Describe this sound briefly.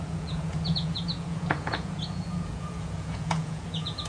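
Baby chick and duckling peeping.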